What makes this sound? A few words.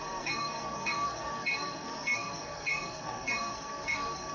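locomotive bell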